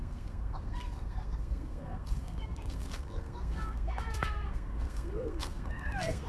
stereofeldaufnahmen im september 07 nachmittags
project: klang raum garten/ sound in public spaces - in & outdoor nearfield recordings